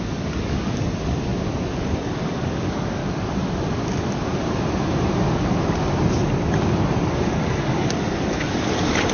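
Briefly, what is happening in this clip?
Surf breaking on a sandy, rocky shore, a steady rush that swells and eases, with wind on the microphone.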